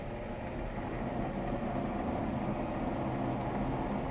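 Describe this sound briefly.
A machine running steadily with two held tones over a hum.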